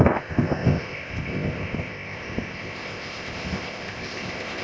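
Yanmar AW82V rice combine harvester running steadily as it travels across the paddy, its engine giving a continuous drone with a faint steady whine above it.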